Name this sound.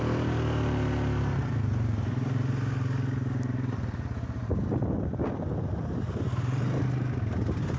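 quad bike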